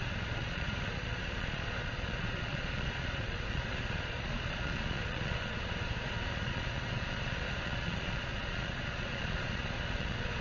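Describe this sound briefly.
Orchard air-blast sprayer running while spraying oil: its fan blows in a loud, steady rush over the low drone of the engine driving it, with no change throughout.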